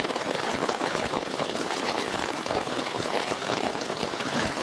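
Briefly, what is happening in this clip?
Steady rain falling, an even, dense hiss that does not let up.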